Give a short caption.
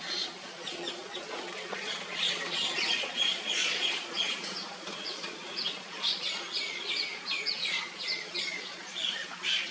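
Birds chirping: many short, high calls overlapping.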